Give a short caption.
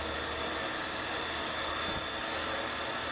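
Steady mechanical hum of workshop machinery with a few high whining tones.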